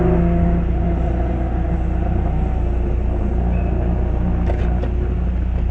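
Engine idling steadily, heard from inside the cab of a stationary recovery truck. A higher engine note fades away over the first second.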